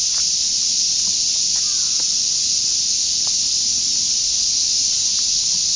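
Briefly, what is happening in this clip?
Steady hiss of falling rain, with a bird calling.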